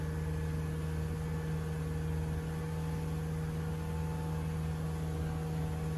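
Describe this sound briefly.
Motorboat engine running steadily at speed, a constant low hum over a hiss of wind and water.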